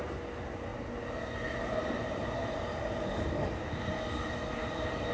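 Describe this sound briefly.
Electric commuter train running, heard from inside the carriage.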